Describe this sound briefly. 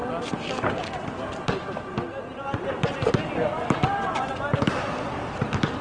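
A basketball bouncing repeatedly on pavement in irregular sharp thuds.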